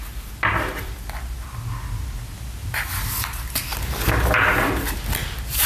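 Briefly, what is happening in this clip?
A deck of tarot cards being shuffled by hand, a string of quick papery slaps and slides.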